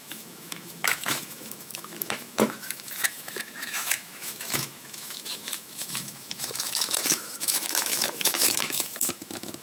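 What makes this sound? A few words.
foil wrapper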